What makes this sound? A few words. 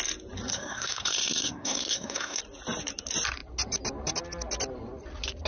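spray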